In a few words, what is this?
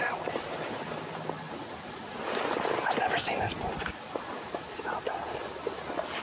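whisper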